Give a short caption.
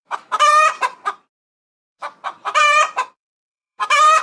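Chickens clucking in rapid runs of short, evenly repeated clucks.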